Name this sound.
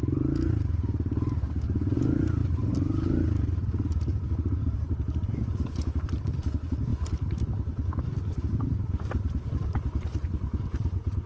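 motorcycle engine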